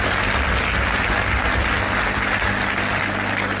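Audience applauding, a dense patter of many hands that slowly dies down.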